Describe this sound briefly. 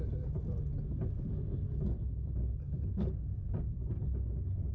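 Hundeprutten roller coaster train running on its track, heard from on board: a steady low rumble with several short knocks.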